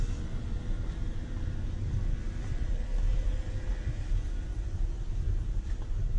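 Low, steady rumble of wind buffeting the microphone.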